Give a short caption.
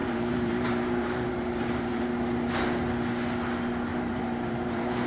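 Electric garage door opener running as it lowers a sectional garage door: a steady motor hum with two held tones and a few faint clicks.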